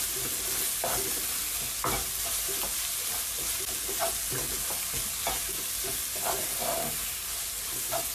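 Onion and curry-powder mixture frying in oil in a nonstick wok with a steady sizzle, while a wooden spoon stirs it, scraping and tapping against the pan about once a second.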